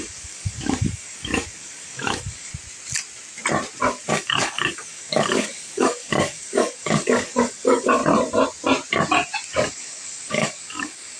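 Pigs grunting in a string of short grunts, coming thick and fast through the middle and sparser near the start and end.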